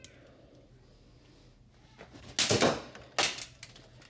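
Pieces of a broken plastic computer mouse being handled: two short bursts of rapid clattering clicks and knocks, a little over halfway through and again a moment later.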